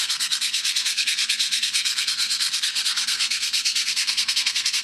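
Sandpaper rubbed by hand back and forth over a flat steel channel section: a steady scratching of abrasive on bare steel in quick, even strokes.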